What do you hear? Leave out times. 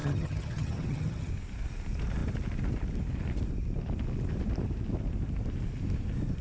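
Wind buffeting a helmet camera's microphone as a downhill mountain bike descends at speed, mixed with a steady low rumble of knobby tyres on a dry dirt and gravel trail and frequent small rattles and knocks from the bike over stones.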